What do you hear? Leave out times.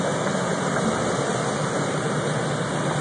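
Vehicle engines running steadily with gravel road noise, heard from inside a slow-moving car's cabin.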